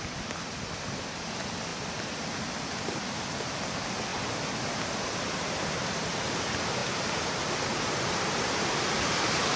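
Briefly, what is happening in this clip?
Sogi Falls, a broad waterfall in heavy flow with a great volume of water, rushing steadily.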